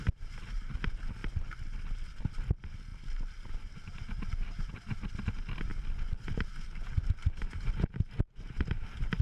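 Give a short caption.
Mountain bike rattling and clattering down rocky, leaf-covered singletrack, heard from on the bike: quick irregular runs of sharp knocks from the bumps over a steady low rumble.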